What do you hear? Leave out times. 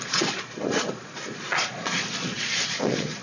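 Parts of an ABU Ambassadeur 4600 CA baitcasting reel being handled during disassembly, making irregular light clicks and rubbing with a few sharper knocks.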